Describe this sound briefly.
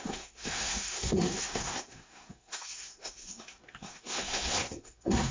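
Foam packing blocks scraping against a cardboard box while crumpled packing paper rustles as the packing is pulled out. A few thumps come in between.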